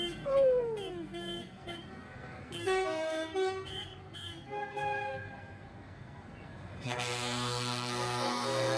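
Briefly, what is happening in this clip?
Vehicle horns tooting in short blasts as a convoy of vehicles passes.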